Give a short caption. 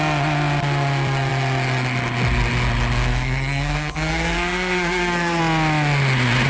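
Single-seater racing car engine heard onboard, running hard through corners: its pitch falls and rises several times as the driver lifts and accelerates.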